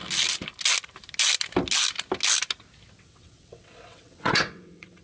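A thread tap being turned back out of a freshly tapped bolt hole in a Honda Civic B16 transmission case with a ratcheting tap handle, one rasping ratchet stroke about twice a second, stopping about two and a half seconds in. A single sharp metallic knock comes near the end.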